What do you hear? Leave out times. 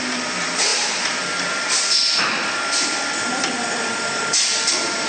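JWM450 injection blow molding machine running through its cycle: a steady mechanical noise with a faint steady whine, broken by several short, sharp hisses and clacks at irregular moments as the mold and core rods move.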